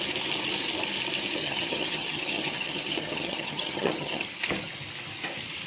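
Tap water pouring steadily into a water-filled stainless steel bowl in a sink. A few light knocks come about three and a half to four and a half seconds in, and the running water turns a little quieter after them.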